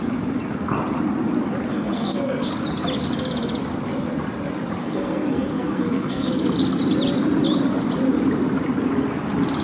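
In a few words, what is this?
songbird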